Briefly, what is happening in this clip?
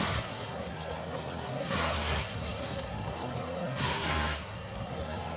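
Industrial wood chipper running under load.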